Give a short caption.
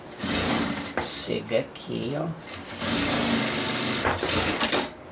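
Sewing machine stitching through a layered patchwork rug, batting and lining along the seams between blocks.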